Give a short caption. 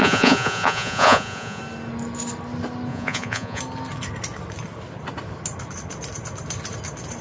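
MIG welder tack-welding a steel rod onto an oil filter.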